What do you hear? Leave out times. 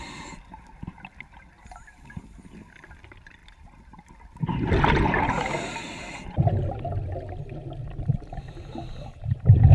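A diver breathing underwater.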